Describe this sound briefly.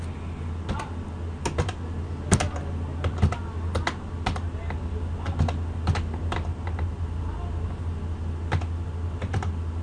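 Computer keyboard typing: irregular key clicks as a web address is typed out.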